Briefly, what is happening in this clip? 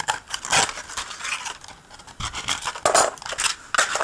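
Scissors cutting through a strip of coarse 60-grit sandpaper: a long run of short scraping snips.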